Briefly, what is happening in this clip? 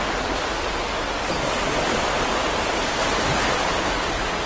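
Ocean waves washing gently onto a shore: a steady hiss of surf that swells and eases with each wave.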